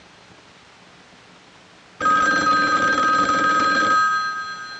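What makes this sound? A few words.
telephone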